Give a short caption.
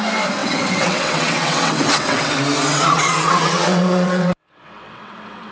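Rally car engines at high revs on a tarmac stage, in several short passes cut together, the revs climbing and dropping through gear changes.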